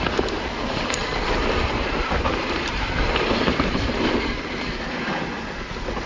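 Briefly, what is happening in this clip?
Mountain bike riding fast down dirt singletrack: wind buffeting the microphone over the tyres rolling on dirt. Small knocks and rattles come from the bike as it goes over bumps.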